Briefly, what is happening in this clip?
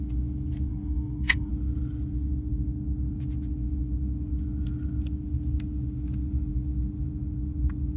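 Sparse, sharp little clicks from a dwarf hamster moving about its cage and nibbling food at its dish, over a steady low hum.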